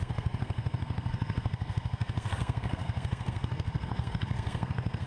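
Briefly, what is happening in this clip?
Racing kart engine idling close to the microphone, a fast, even pulsing that stays steady while the kart sits on the grid and barely rolls.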